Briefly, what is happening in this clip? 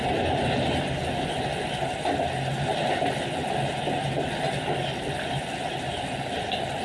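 A wooden spatula stirs thick simmering kadhi in a steel pot, with irregular scrapes and taps against the pot.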